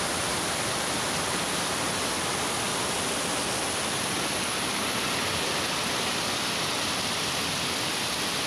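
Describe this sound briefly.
Torrential rain pouring steadily, an even hiss.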